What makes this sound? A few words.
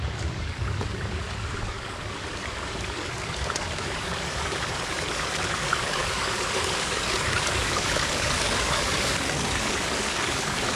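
stream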